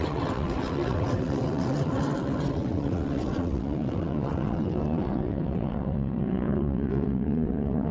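Loud roar of an airshow aircraft flying past. Its high end fades over the second half as it moves away, leaving a lower rumble.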